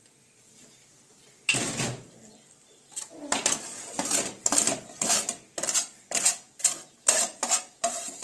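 A loud metal clank about one and a half seconds in. Then a metal spatula scrapes back and forth across a wide, shallow metal pan of fried food in a quick, even run of strokes, about two to three a second, before stopping near the end.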